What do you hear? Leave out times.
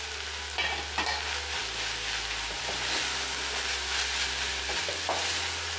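Beef mince filling sizzling as it fries in an aluminium pot, stirred with a wooden spoon, with scattered knocks of the spoon against the pot.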